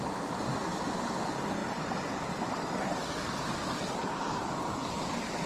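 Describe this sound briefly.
Steady rushing of a small creek riffle spilling over rocks.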